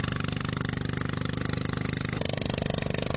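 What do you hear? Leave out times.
Single-cylinder diesel engine of a walking tractor with cage wheels running steadily under load as it puddles a flooded rice paddy.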